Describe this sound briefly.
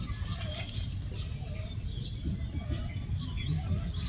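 Small birds chirping, many short high calls in quick succession, over a low background rumble.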